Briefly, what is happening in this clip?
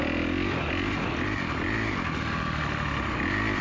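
Kawasaki off-road dirt bike engine running continuously at changing throttle, revving up and backing off as the bike is ridden along a rough wooded trail, with the bike rattling over the ground.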